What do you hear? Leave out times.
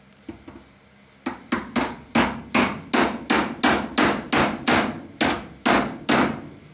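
Hammer striking the steel sheet-metal bed floor of a Chevy C10 pickup, knocking down a concave, ridged spot around the filler-cap opening.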